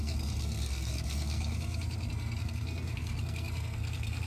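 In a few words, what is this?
car exhaust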